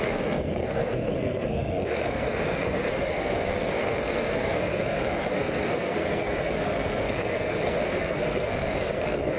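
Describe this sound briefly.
Steady, loud rush of wind over the onboard camera of a Skywalker 1900 RC plane in flight, mixed with the hum of its electric motor and propeller.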